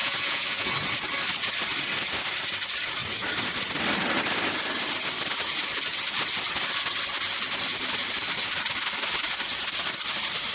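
Metabo KFM 16-15 F bevelling machine milling a bevel along the edge of a steel plate. Its motor runs steadily under load while the cutter head chips the steel with a loud, dense, rapid crackle.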